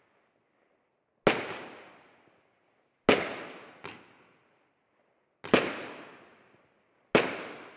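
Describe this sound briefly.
A 20-shot firework battery (Profi Line 8.9) firing golden brocade palm shells with red tips one after another.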